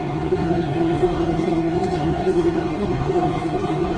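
Cabin noise inside an Airbus A320 on the ground at night, most likely while taxiing: a steady hum from the engines and air conditioning, with a constant droning whine over a low rumble.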